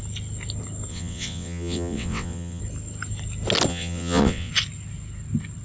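Monkey eating a mango, with small wet clicks of chewing over a steady low hum. Two loud thumps about half a second apart come a little past halfway.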